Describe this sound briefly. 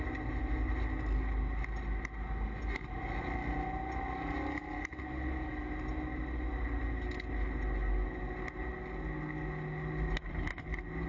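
Chevrolet Corvette C5 Z06's LS6 V8 under hard track driving, heard from inside the cabin, rising and falling in pitch with throttle and gear changes. Under it runs a steady whine from the car's added transmission and differential coolers.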